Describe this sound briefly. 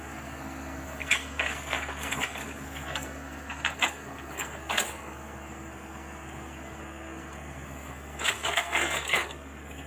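Compact crawler excavator's diesel engine running steadily, with bursts of clicking and knocking as the bucket works through mud and woody debris.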